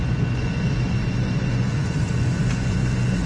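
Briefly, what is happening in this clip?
The Fokker 100's rear-mounted Rolls-Royce Tay turbofans, heard inside the cabin, spooling up for takeoff.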